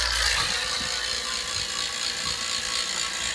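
Refrigeration vacuum pump switched on to begin evacuating an air-conditioning system after a TXV replacement. The motor starts with a loud surge for under a second, then runs steadily with an even hum.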